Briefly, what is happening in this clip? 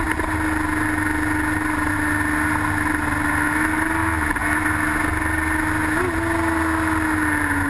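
Racing sidecar outfit's engine running hard at high revs, with brief blips as it changes gear.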